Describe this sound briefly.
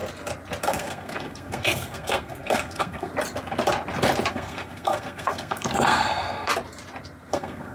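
Toy packaging handled by gloved hands as twist ties are pulled out of a cardboard box and its plastic tray: irregular small clicks, taps and crinkles.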